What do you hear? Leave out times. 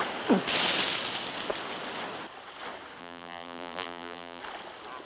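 Surf washing on a shore, with a few sharper splashes.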